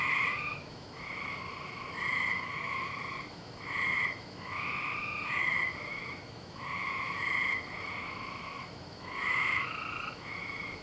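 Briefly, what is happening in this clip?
A chorus of frogs croaking.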